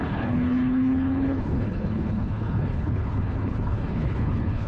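Pagani Huayra Roadster BC's twin-turbo V12 pulling hard: its pitch climbs, then drops at an upshift about one and a half seconds in, and the engine then runs on more evenly over road and wind noise.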